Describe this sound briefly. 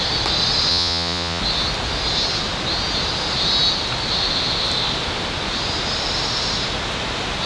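Insects shrilling in a high, pulsing chorus that swells and breaks off in short phrases, over a steady outdoor hiss.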